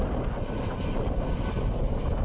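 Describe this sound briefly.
Turbine helicopter with a fenestron tail rotor running steadily as it lifts off and climbs away overhead, with wind buffeting the microphone.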